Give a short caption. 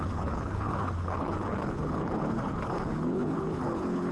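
Four-wheel-drive rally car at speed on a stage, heard from inside the cabin: the engine runs hard over loud road noise.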